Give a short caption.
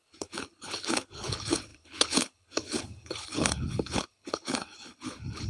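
Crunching and chewing mouth sounds right against a lavalier microphone: quick, irregular clicks and smacks, with a few dull thumps.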